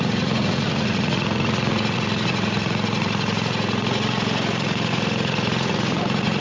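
173 cc engine of a Hankook Power Ssakssuri HKJ-4848 self-propelled weed mower, running steadily at an even speed as the mower starts cutting into tall weeds.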